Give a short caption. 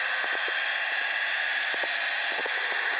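Radio-controlled model Caterpillar 973D track loader driving, a steady whine from its motors and gearing. The pitch rises and falls over and over as it speeds up and slows, with a few scattered clicks.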